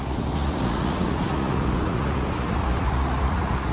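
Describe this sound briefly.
Surf breaking and washing up a sandy beach in a steady rush, with wind buffeting the microphone as a low rumble.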